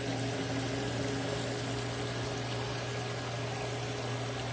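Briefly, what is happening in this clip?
Aquarium filter running.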